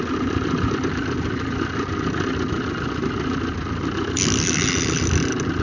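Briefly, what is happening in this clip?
Boat engine idling steadily, a low rumble.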